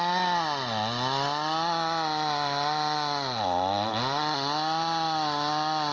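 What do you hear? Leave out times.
Large Stihl two-stroke chainsaw running at high revs while cutting into the base of a tree trunk, its engine pitch dipping again and again as the chain bogs down in the wood.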